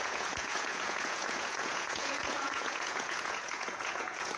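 Audience applauding: dense, steady clapping from many hands at once.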